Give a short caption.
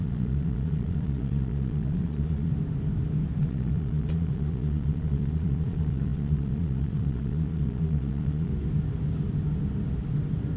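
Steady low cabin rumble of a Boeing 787-9 airliner taxiing, with a constant hum underneath.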